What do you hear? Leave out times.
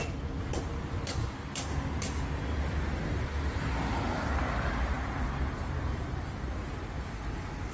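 City street traffic, a steady low rumble of vehicles.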